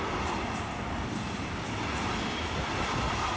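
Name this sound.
freight train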